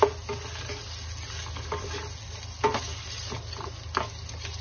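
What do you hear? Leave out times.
Fried chicken pieces sizzling as a wooden spatula stirs and tosses them through chilli-garlic masala in a non-stick pan, with scattered sharp knocks of the spatula against the pan.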